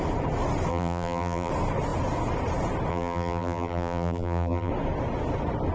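MTR M-Train electric metro car running through a tunnel, heard from inside the passenger car: a steady rumble of wheels and running gear. A hiss on top of it dies away about two-thirds of the way through.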